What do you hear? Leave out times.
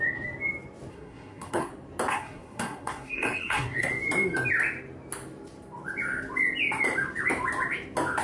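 A table tennis ball clicking sharply and irregularly against the table and bats in a rally. Short high chirps come now and then.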